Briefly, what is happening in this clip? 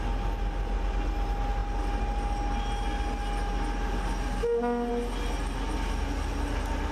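Class T679.1 'Sergej' diesel locomotive with its two-stroke V12 diesel engine running under load as it hauls a passenger train, a loud, deep, steady rumble.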